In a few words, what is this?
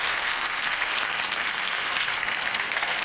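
audience applause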